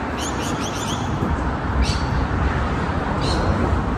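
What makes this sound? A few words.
bird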